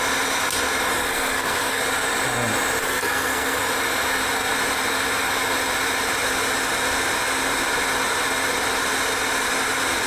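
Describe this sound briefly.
Hot air rework station blowing steadily while desoldering a small electrolytic capacitor from a circuit board: an even airy hiss with a low hum from its blower.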